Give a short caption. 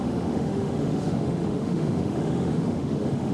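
Steady cabin noise of an Airbus A319 in flight: an even low rumble of the engines and airflow heard inside the passenger cabin, unchanging throughout.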